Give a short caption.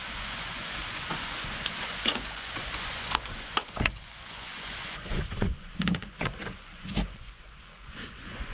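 Steady rain pattering on and around a van, with scattered knocks and clatter throughout.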